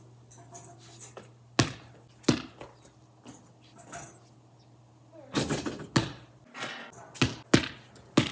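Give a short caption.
Basketball bouncing on a concrete driveway.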